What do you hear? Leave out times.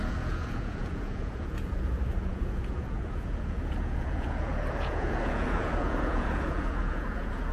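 City road traffic: a steady low rumble of passing cars.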